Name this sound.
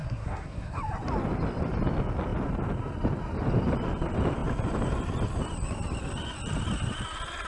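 RC car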